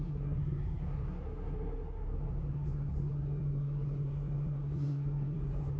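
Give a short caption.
A city bus's motor and drivetrain running while it drives, heard from inside the cabin as a steady low rumble with a humming drone.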